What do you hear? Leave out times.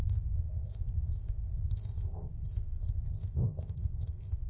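Crickets chirping.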